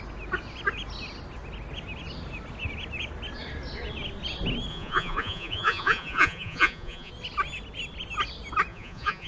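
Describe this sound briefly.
A brood of mallard ducklings peeping as they walk after their mother.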